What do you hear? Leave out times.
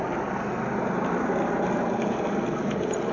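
Distant engine noise of a Boeing 747-8's four GEnx turbofans as the airliner rolls out on the runway just after touchdown.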